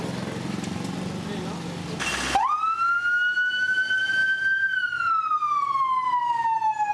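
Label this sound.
siren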